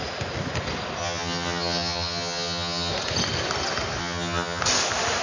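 Live basketball game: a ball bouncing on the court and shoes squeaking over a steady din of the game, with a short burst of hiss about four and a half seconds in.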